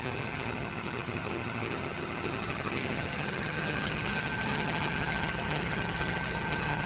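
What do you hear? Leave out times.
Wood-Mizer portable band sawmill running, its engine and band blade going steadily while it saws boards from cants.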